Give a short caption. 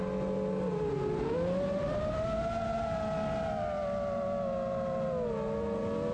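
FPV quadcopter's brushless motors whining, the pitch following the throttle.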